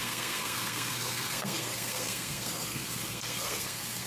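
Kitchen faucet sprayer running a steady stream of water onto soaked pinto beans in a stainless-steel colander in a stainless-steel sink, a continuous rush and spatter of water, with a light knock about one and a half seconds in.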